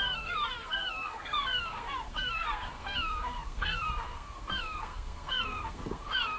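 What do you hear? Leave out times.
A large flock of sea ducks calling on the open sea.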